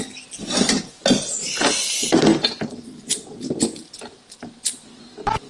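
Handling noises: an irregular string of sharp clicks, scrapes and knocks, about one or two a second, as a disposable lighter and other small objects are handled at a tabletop.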